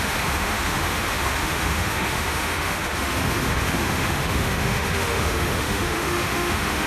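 Steady rain falling on wet concrete paving and puddles, an even hiss of drops that holds constant throughout.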